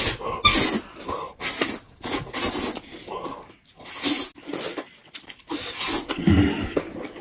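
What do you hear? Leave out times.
Two people slurping and chewing noodles, with many short, irregular wet slurps and mouth sounds close to the microphone.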